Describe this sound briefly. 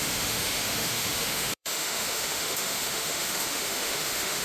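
Heavy cloudburst rain pouring steadily onto trees, pavement and a balcony.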